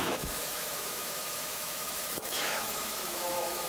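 Steady loud hiss, with a short rustling burst at the start and another about two and a half seconds in, and a faint, distant voice near the end.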